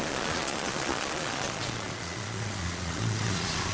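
A steady low hum of a running engine coming in about halfway through and growing louder, over a background hiss.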